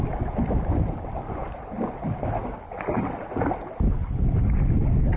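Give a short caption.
Wind buffeting the microphone in gusts, a low rumble rising and falling, over water lapping around the dock.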